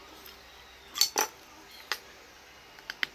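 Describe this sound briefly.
A steel chisel cutting into teak gives a few sharp clicks.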